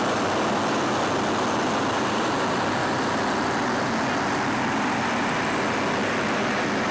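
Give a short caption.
Perkins 4006 six-cylinder diesel generator engine running steadily and loudly, heard up close.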